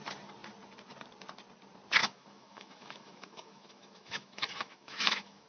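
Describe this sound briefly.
Paper and packaging being handled: scattered soft rustles and scrapes with a few sharp taps.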